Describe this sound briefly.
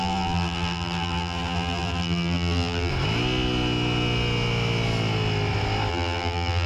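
Suzuki SV650 90-degree V-twin race bike engine heard onboard at speed.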